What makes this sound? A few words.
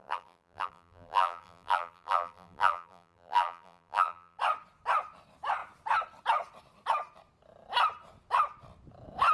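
dog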